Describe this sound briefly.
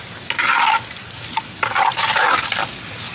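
Wooden spatula stirring and scraping raw frogs in a wet chilli marinade inside a clay pot: irregular squelching scrapes and knocks against the pot.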